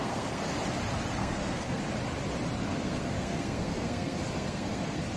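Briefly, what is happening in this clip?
Rough sea surf breaking and washing over a rocky shoreline, a steady rush of noise with no let-up.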